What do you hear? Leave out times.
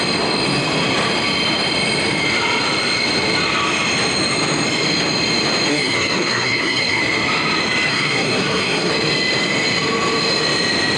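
Subway train's steel wheels squealing on curved track.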